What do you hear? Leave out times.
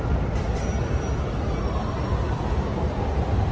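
City street traffic noise: a steady low rumble of passing vehicles, with a faint engine pitch slowly rising and falling.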